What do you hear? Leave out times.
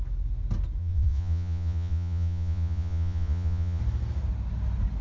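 1955 Chevy pickup's engine running with a steady low rumble, heard from inside the cab while driving slowly.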